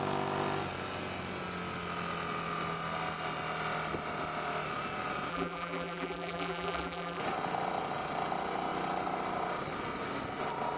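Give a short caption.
Yamaha XV750 Virago's air-cooled V-twin engine under way.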